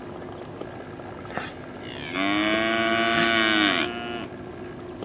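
A Brangus heifer mooing once: one long, loud call of about two seconds, starting about two seconds in and dropping in pitch as it ends.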